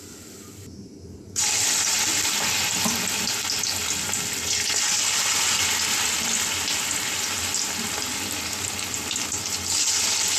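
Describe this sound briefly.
Moringa-leaf and rice-flour fritters sizzling in hot mustard oil in a metal wok.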